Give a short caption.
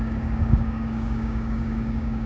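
Motor vehicle engines idling at a level crossing with the barriers down, a steady low rumble with a few louder swells.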